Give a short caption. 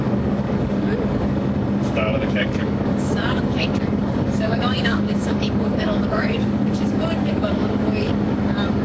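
Steady engine and road drone inside the cabin of a Toyota Land Cruiser 79 Series on the move, with a constant low hum.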